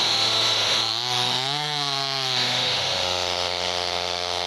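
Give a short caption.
Two-stroke chainsaw running at high revs as it cuts into a teak trunk.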